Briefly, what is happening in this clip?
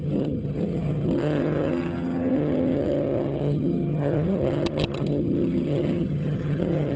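Motocross dirt bike engine heard from the bike's own mounted camera, revving up and falling off again and again as the rider works the throttle around the track.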